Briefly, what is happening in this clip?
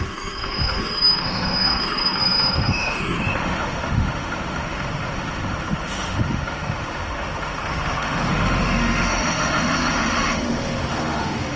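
Irisbus Agora S city bus running as it pulls away and drives off over cobbles.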